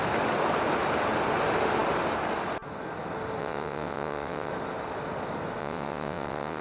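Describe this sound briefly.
Mountain torrent rushing over rock cascades, a steady wash of water noise.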